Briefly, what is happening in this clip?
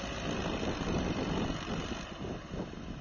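Massey Ferguson 240 tractor's three-cylinder diesel engine running hard under heavy load, pulling a loaded trolley up a steep ramp and belching black smoke.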